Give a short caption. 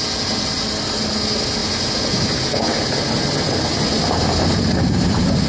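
Electric fuel pump running to prime the cold diesel engine of an EMD SD38-2 locomotive: a steady hum with a high whine.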